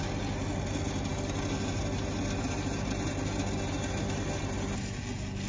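Stick welding arc crackling and hissing steadily as a cellulose-coated electrode runs the root pass on a bevelled steel pipe joint, over a steady low engine hum. The crackle thins out about five seconds in.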